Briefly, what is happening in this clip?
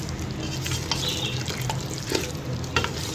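Beef pieces on the bone frying in oil in an aluminium pressure cooker and stirred with a wooden spatula: a steady sizzle with repeated scrapes and knocks of the spatula against the pot. This is the bhuna stage, with the cooking water already cooked off.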